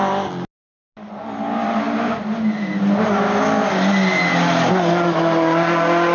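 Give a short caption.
Rally car engine revving hard, the pitch climbing through the gears and dropping off for braking and corners, with short high tyre squeals. The sound cuts off abruptly a few times, with two brief silences.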